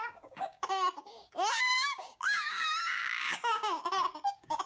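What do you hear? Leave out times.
Baby laughing hard in a long run of short bursts.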